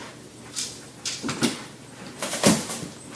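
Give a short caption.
A telescoping metal backdrop stand being handled and set in place: a handful of short knocks and scrapes.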